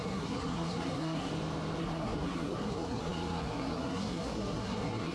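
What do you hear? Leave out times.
Circular sawmill running: a steady droning hum from its power unit and spinning blade as it saws through a pin oak log. The sound changes a few times as the cut goes on.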